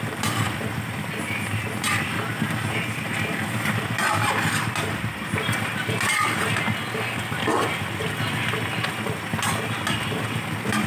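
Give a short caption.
A slotted spatula stirring chicken adobo in a pan, knocking and scraping against the pan at irregular moments, over the steady bubbling of the simmering soy-sauce liquid.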